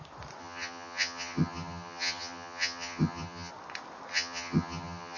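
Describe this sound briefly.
Wood fire under a cooking pot crackling.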